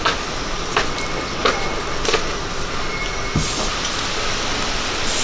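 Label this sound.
knife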